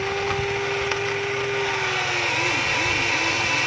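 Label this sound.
RC excavator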